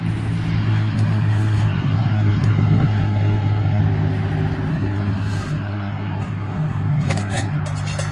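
Steady low machine hum with several even tones, like an engine running. Near the end, light metallic clinks as a stainless-steel cook pot and its lid are handled.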